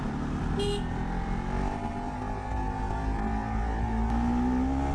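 Motorcycle engine running under way, its pitch climbing steadily over the last couple of seconds as it accelerates, with heavy wind rumble on the microphone. A short high beep sounds about a second in.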